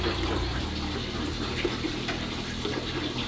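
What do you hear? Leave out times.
A steady sound of running water.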